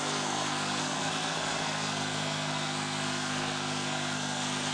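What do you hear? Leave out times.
The Briggs & Stratton 16 hp opposed-twin engine of a 1990 Montgomery Ward lawn tractor running smoothly under way, its ignition coil newly replaced.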